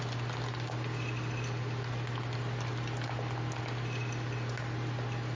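Walnut pieces sprinkled by hand onto bread in a glass baking dish: a few faint, scattered ticks over a steady low hum.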